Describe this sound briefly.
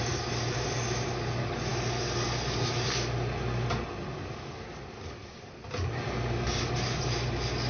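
Heavy steam iron being pushed over a cotton dress shirt, the iron sliding and rubbing on the fabric over a steady hum and hiss from the pressing equipment.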